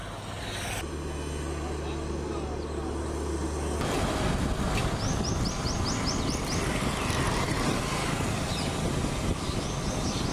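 Street sound with a motor vehicle engine running steadily, then louder traffic noise and indistinct voices from about three and a half seconds in.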